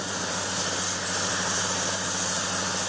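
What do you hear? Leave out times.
Air-ambulance turbine helicopter idling on the ground with its main rotor turning: a steady engine and rotor din under a constant high-pitched turbine whine.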